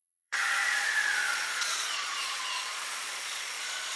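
Film soundtrack cutting in abruptly after a short silence: a steady rushing noise with a whine that falls in pitch over the first two seconds.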